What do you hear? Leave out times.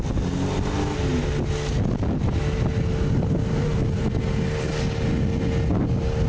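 Wind buffeting the microphone over the rumble of a vehicle driving along a road.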